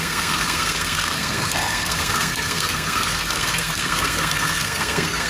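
Water running steadily into a pedicure foot-spa basin, with a faint steady low hum.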